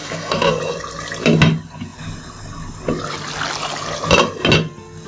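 Glass pot lid knocking against the rim of a frying pan about four times as it is set in place, over the steady sizzle of oily meat curry cooking in the pan.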